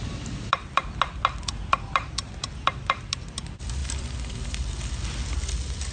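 A kitchen knife chopping chilies and garlic on a wooden chopping block: about eight sharp chops in quick uneven pairs over two and a half seconds. Then a quieter, steady, low hiss with faint crackles from fish grilling over charcoal.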